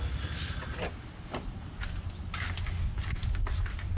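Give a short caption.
Scattered knocks, clicks and thunks from a personal watercraft being handled at its controls and safety lanyard, over a steady low rumble.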